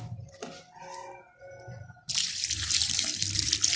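Water poured onto a heap of dry sand-cement mix, starting suddenly a little over two seconds in as a loud, steady splashing hiss. Before it there are only faint, scattered sounds.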